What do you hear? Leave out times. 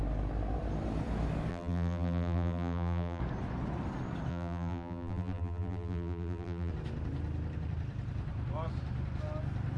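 A motor vehicle engine runs steadily nearby, a continuous low hum, with faint indistinct voices over it.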